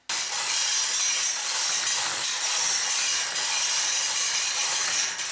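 Chain hoist hauling a steel-tube buggy frame up off the floor: a loud, continuous mechanical noise that starts abruptly about half a second in and keeps going without a break.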